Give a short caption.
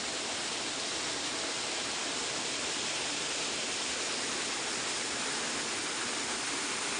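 Small waterfall falling into a rock pool: a steady, unbroken rush of water.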